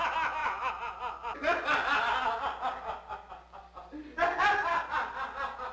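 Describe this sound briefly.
A man laughing loudly and scornfully in four long bouts with short breaks between them.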